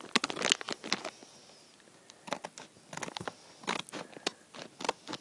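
Foil LEGO minifigure packet crinkling and crackling in the hands as it is torn open, in short irregular bursts with a brief lull about one and a half seconds in.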